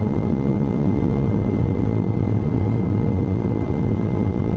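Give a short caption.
Cabin noise inside a BAe Jetstream twin-turboprop airliner in flight: the steady drone of its Garrett TPE331 engines and propellers, with a constant high whine over it.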